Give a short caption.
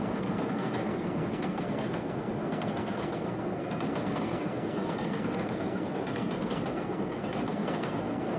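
Steam train running along the track: a steady rumble with the wheels clicking over the rail joints.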